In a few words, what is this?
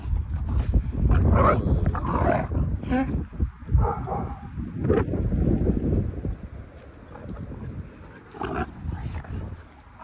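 dog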